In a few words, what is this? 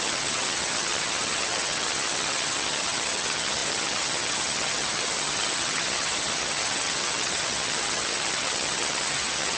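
insect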